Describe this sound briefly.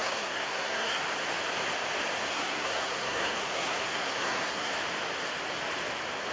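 Storm-whipped sea.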